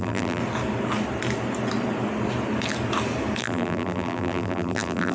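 A person biting and chewing an Oreo cookie, with a scatter of short, crisp crunches, the sharpest a little past the middle.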